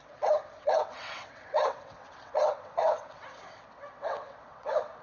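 A run of about eight short, sharp bark-like animal calls, one every half second or so, tailing off near the end.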